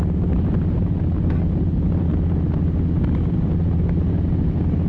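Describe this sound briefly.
Motorcycle engine running on the road, with wind rushing over the microphone.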